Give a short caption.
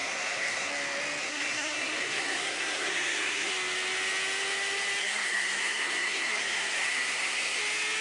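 Sportbike engine running hard at high revs in a race.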